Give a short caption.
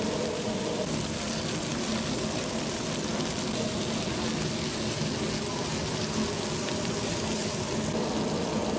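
Battered pollack fillets frying in oil.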